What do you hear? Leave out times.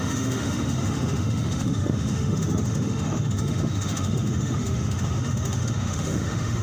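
A 52 cc two-stroke brush-cutter engine on a homemade motorized bicycle, running steadily under way.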